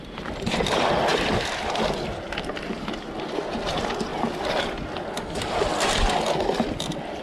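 Mountain bike tyres rolling through sloppy mud and shallow water, squelching and splashing, with frequent knocks and rattles from the bike over the rough ground.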